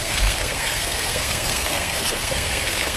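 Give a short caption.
Steady hiss of running water.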